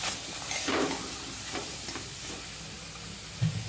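Metal spatula stirring chopped onions, tomatoes and spice powders in an aluminium kadai, scraping against the pan in a few short strokes, the loudest about a second in, over a steady sizzle; a brief low knock near the end.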